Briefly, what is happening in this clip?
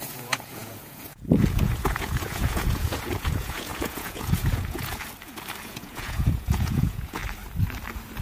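Footsteps crunching irregularly on a gravel track, with wind rumbling on the microphone.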